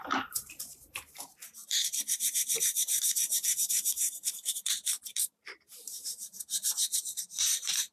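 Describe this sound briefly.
A stiff brush scrubbing small rusty metal parts, in rapid back-and-forth rasping strokes that come in several runs with short breaks. A few handling clicks come first.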